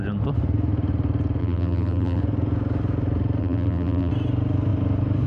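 TVS Apache RTR 160 4V single-cylinder motorcycle engine running steadily under way at low speed, a constant drone with no sharp events.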